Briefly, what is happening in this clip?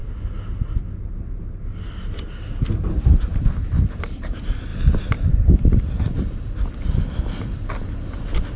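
Footsteps on a concrete walkway, with irregular thuds and knocks from the phone and clothing being handled.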